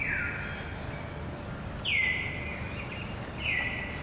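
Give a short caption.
An animal calling repeatedly.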